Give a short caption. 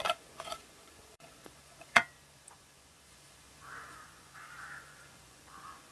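Metal spoon clinking and scraping against a frying pan and a baking pan as food is spooned and spread, several separate sharp clinks.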